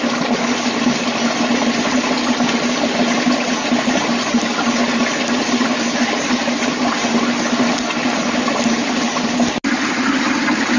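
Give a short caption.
Shallow, rocky mountain stream flowing steadily, water rushing and splashing over stones.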